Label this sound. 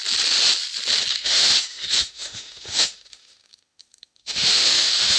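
plastic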